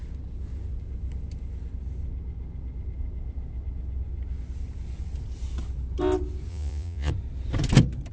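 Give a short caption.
Inside the cabin of a 1978 Cadillac Sedan deVille driving slowly: the V8 and tyres make a steady low rumble. A few sharp clicks and knocks cut through it.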